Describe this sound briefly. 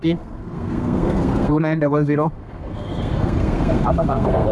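Men talking.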